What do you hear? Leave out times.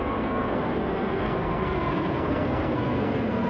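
Boeing 777-200ER jet airliner departing under its two GE90 turbofan engines.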